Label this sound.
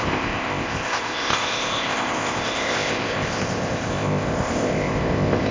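jet engine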